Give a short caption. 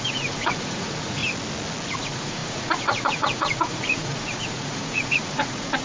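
Chickens clucking in short, sharp runs.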